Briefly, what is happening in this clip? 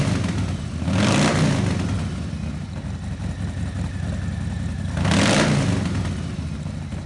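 Harley-Davidson Fat Boy's Milwaukee-Eight 114 V-twin, with an S&S 475 cam and Vance & Hines Eliminator mufflers, blipped through a run of quick revs.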